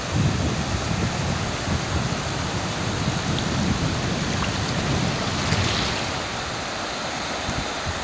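North Sea surf washing in over a shallow sandy beach, a steady hiss of breaking waves, with wind buffeting the microphone in gusts until a little past five and a half seconds in.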